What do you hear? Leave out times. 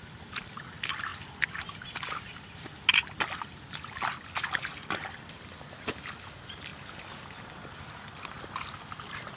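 Bare feet squelching and sloshing through the wet mud and shallow water of a flooded rice paddy.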